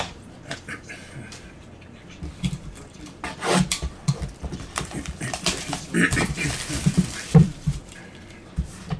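Cardboard trading-card boxes being handled on a table: scattered taps and knocks as boxes are shuffled and set down, a stretch of rustling about two-thirds of the way in, and one sharp knock about seven and a half seconds in.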